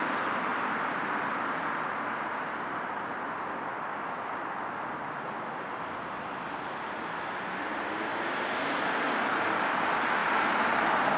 Student Housing Association, Donegall St, Belfast, UK - St Anne’s Cathedral
Recording of a few vehicles driving in the area, with distant voices and birds flying around.
County Antrim, Northern Ireland, United Kingdom, 27 March 2021, ~18:00